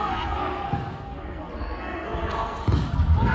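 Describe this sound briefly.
Volleyball rally: the ball is served and hit, with repeated sharp smacks of the ball off hands and the gym floor.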